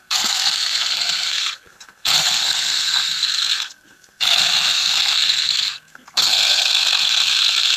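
Cordless electric screwdriver unscrewing the back-panel screws of a subwoofer cabinet. It runs in four steady whirring bursts of about a second and a half each, with short pauses between.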